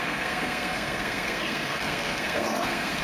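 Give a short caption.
Diesel engine running steadily at idle. A few sharp knocks stand out over it.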